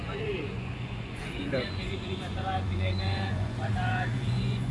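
Roadside traffic noise: a steady low engine drone that swells in the middle, with voices and chatter around it.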